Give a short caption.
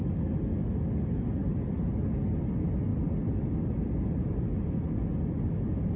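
Airliner's jet engines at takeoff thrust heard from inside the cabin over the wing, a loud, steady low rumble during the takeoff roll down the runway.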